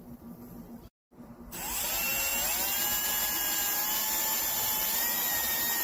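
Hand drill fitted with a paint-mixing rod starting up about one and a half seconds in, its whine rising in pitch as it spins up, then running steadily as it stirs paint in a bucket.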